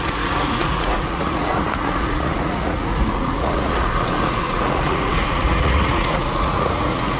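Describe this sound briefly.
Steady mechanical rumble and hiss of a chairlift's drive machinery running at the loading station, with a faint steady hum.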